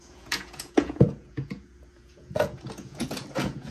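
Irregular sharp clicks and knocks of hard plastic as a Ninja blender's pitcher and lid are handled and pressed into place; the blender motor is not running.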